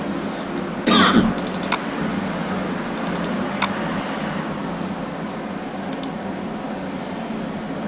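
One short cough about a second in, followed by scattered light computer-mouse clicks as folders are opened, over faint steady room hiss.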